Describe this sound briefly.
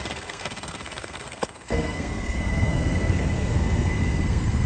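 Helicopter in flight, heard from the aircraft carrying the camera.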